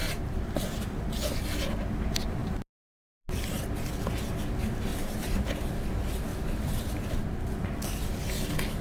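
A wooden spoon stirs flour into creamed butter dough in a plastic bowl, giving a run of scraping, rustling strokes over a steady low hum. The sound cuts out completely for about half a second a third of the way in.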